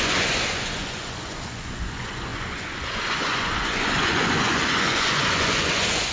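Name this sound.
ocean waves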